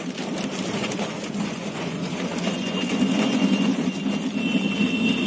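Vehicle engine running steadily amid traffic noise, heard from inside the vehicle. A high steady tone joins about halfway through.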